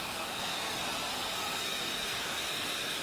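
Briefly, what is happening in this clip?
F-35B Lightning II's Pratt & Whitney F135 turbofan running on the ground, a loud steady jet noise with a high, constant turbine whine over it.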